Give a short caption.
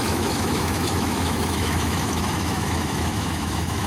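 Sant combine harvester running under load while cutting and threshing wheat: a steady heavy engine drone with dense mechanical noise from the header and threshing works.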